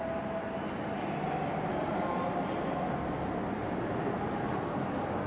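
Steady rumble of heavy city traffic at a busy intersection, with a faint high squeal about one and a half seconds in.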